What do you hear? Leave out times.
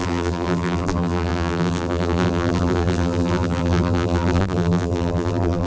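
Automatic car wash heard from inside the car's cabin: water jets and foam washing over the windshield and body, a steady loud wash of noise with a low rumble.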